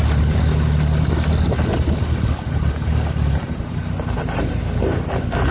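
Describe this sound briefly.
Off-road 4x4's engine pulling steadily under load as it climbs a steep, loose rocky slope.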